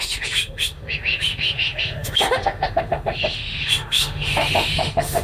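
Chickens clucking in two quick runs of short, evenly spaced notes, over a steady low rumble.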